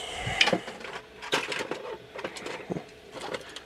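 Small plastic LEGO pieces clicking and rattling against each other and the plastic sorting tray as a hand handles them, in scattered light clicks.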